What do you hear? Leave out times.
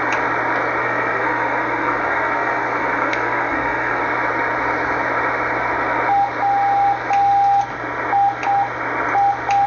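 Shortwave receiver in CW mode on 5058 kHz: band static and hiss.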